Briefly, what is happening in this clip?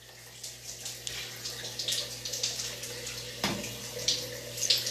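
Water pouring from an overhead rain shower head and splashing onto a person's head and face: a steady, uneven spatter of running water.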